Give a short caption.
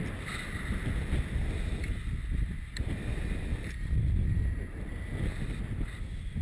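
Airflow buffeting the microphone of a camera on a paraglider in flight: a gusty rumble that swells and dips.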